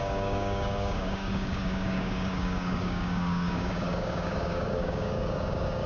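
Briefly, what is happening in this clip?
KTM 250 SX two-stroke single-cylinder engine in a Vespa PX 200 scooter, running hard at road speed with its pitch stepping up and down through the gears.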